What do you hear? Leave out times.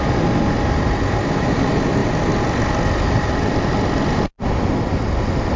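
Motorcycle running steadily at cruising speed, heard through a rider's microphone as a steady rumble and wind hiss with a faint engine hum.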